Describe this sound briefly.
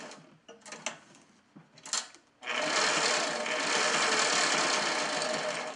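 A Sailrite Ultrafeed LS-1 sewing machine stitches through one-inch webbing in two runs.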